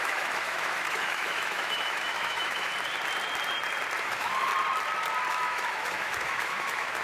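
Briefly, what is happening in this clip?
Audience applauding steadily, with a few voices faintly heard over the clapping.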